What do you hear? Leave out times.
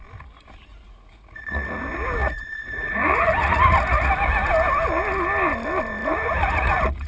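RC crawler's motor and gear drive whining in repeated bursts as it is throttled on and off, the pitch wavering with the motor's speed.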